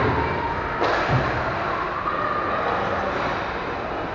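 Echoing knocks of ice hockey play: a sharp knock with a low thud at the start, another about a second in, and another near the end, over the steady hum of the rink.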